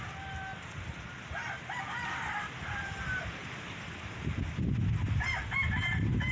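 Roosters crowing, a few crows, with a longer burst near the end. From about halfway through, gusty low rumble of wind buffeting the phone microphone is the loudest sound.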